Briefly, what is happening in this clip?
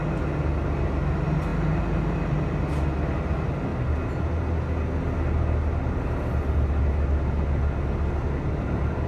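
City transit bus heard from inside the passenger cabin: a steady low engine drone and road rumble that swells and eases as the bus moves slowly along, with a few faint clicks and rattles.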